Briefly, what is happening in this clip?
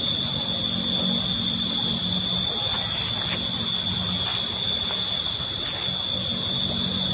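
Insects calling in a steady, high-pitched, unbroken chorus, with a few faint clicks scattered through it.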